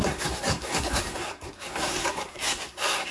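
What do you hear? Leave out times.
A cardboard Lego box being opened and emptied onto a wooden table: knocks and thunks of the box and its contents, with tearing of the flaps.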